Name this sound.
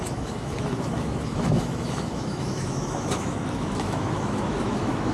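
road traffic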